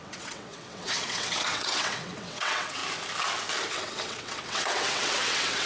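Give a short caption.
Masking tape being peeled off the painted engine's pushrod tubes.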